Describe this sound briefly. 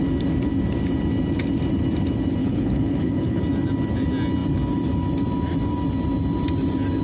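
Jet airliner's turbofan engines at takeoff thrust, heard from the cabin beside the wing: a steady loud noise with a steady whine.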